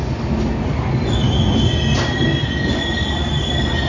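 Indian Railways passenger train rolling slowly into a station, a low rumble of coach wheels on the rails. About a second in, a high steady metallic squeal from the wheels begins, joined shortly after by a second, lower squeal tone, as the train slows to a stop.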